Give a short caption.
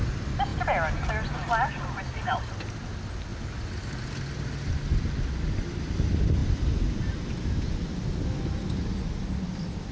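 Low engine rumble of a pickup truck driving close past.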